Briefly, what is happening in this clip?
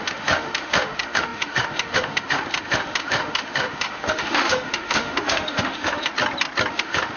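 Early iron-wheeled Lanz Bulldog's single-cylinder hot-bulb two-stroke engine running with its even, rapid knocking beat.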